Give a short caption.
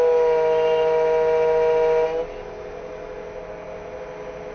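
Xtool automatic key cutting machine cutting a key blade, its motor and cutter giving a steady whine.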